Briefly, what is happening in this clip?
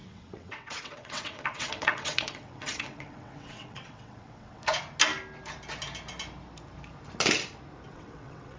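Irregular clicks, knocks and clatter of hard plastic and metal parts being handled and fitted on a Predator 212cc go-kart engine as its fuel tank is set in place.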